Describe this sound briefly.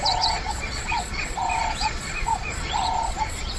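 Wild bird chorus.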